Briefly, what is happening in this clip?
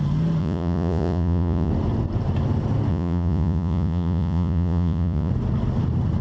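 Bomber-class dirt-track race car engine running at low speed, heard from inside the car, its pitch rising and falling a little with the throttle.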